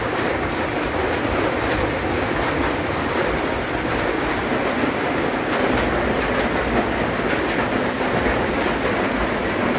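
Wood fire under a whole pig roasting on a spit: a steady hiss with many small crackles, from burning wood and sizzling fat.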